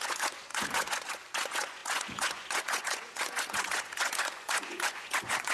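A group of people clapping their hands together, many quick claps a second in an uneven rhythm, with a few heavier strokes among them.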